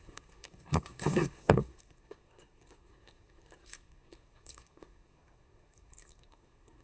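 A person chewing steamed siomai dumplings close to the microphone. Soft scattered chewing clicks, with a few louder ones about a second in.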